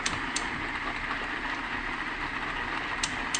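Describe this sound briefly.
Metal shaper running a power-fed cut across a flame-cut steel edge.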